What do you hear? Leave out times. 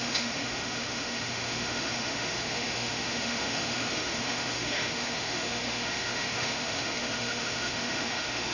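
Vertical bandsaw running and cutting aluminium flat bar, a steady machine noise with the blade hissing through the metal.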